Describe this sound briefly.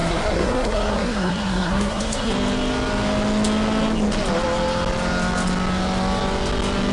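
Opel Astra GSi rally car's engine heard from inside the cabin, accelerating hard with its pitch climbing through each gear.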